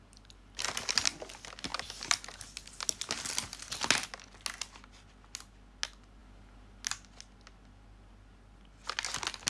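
Rustling and tapping handling noise close to the microphone, in two spells of quick clicks and crinkles with a couple of single clicks between.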